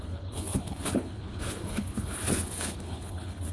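Comic books in plastic sleeves being handled and slid along a shelf: a few soft rustles and knocks, the loudest nearly two and a half seconds in, over a steady low hum.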